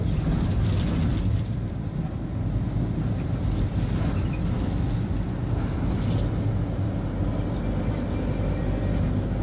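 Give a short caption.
Steady low rumble of engine and road noise from inside a moving bus, with a few brief clicks along the way.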